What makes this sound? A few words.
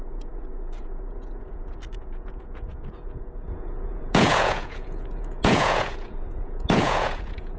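pistol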